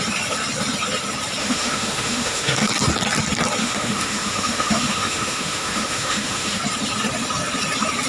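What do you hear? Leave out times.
Steady rush of a small forest stream with a faint steady high tone over it. A few brief rustles and knocks from handling close by.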